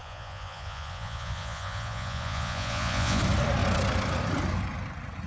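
Piper Pacer PA-22-160's four-cylinder Lycoming engine and propeller at low power as the plane lands and rolls past on grass. The sound swells to its loudest about three and a half seconds in and then fades as the plane moves away.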